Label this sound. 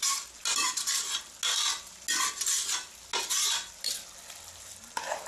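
pot scraping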